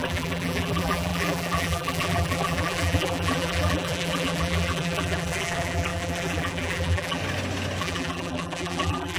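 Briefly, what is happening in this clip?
Kubota combine harvester running steadily as it cuts and threshes lodged rice, its diesel engine making a constant deep hum under the rattle of the cutting and threshing works.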